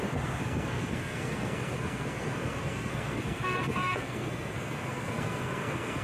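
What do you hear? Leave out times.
Motorbike riding along a city street, with a steady rumble of engines, road and wind.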